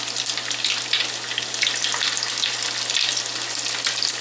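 Marinated chicken pieces coated in egg and cornflour deep-frying in medium-hot oil in a small frying pan: a steady sizzle with frequent crackling pops.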